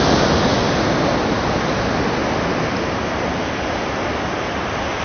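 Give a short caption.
Ocean surf washing onto a beach, a steady rushing that swells and eases as waves break.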